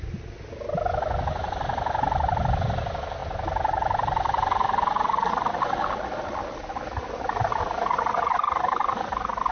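Kite hummer on a flying kite, droning in the wind. It sets in about half a second in as a buzzing tone that wavers up and down in pitch and swells louder from about three and a half seconds in.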